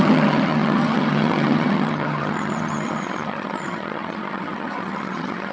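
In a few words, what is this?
siren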